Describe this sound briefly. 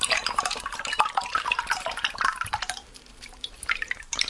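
Grape juice drink with bits of fruit pulp poured from a can into a glass mug.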